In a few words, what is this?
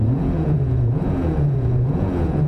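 car engine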